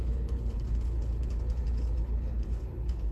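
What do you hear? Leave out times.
Cabin noise aboard a Denning Phoenix low-floor bus with a Caterpillar diesel engine: a steady low engine rumble under road noise.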